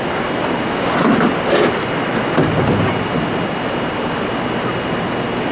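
A few short knocks or bumps over a steady faint hiss; the first, about a second in, is the loudest, with two softer ones in the next second and a half.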